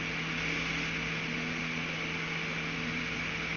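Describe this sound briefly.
Steady hum and hiss of running electrical equipment and cooling fans, with no distinct events.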